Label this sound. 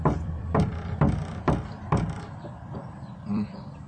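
knocking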